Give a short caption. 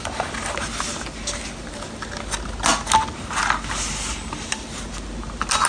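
Olympus Superzoom 80G 35mm compact film camera being handled: scattered sharp plastic clicks and taps from its body and sliding front cover under the fingers, some in quick little clusters, with soft rubbing between.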